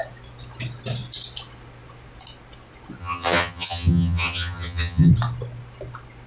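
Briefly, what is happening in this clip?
A small cardboard box being opened by hand and its folded cardboard insert worked out: irregular crackles, scrapes and clicks of cardboard flaps and packaging. A faint steady low hum runs underneath.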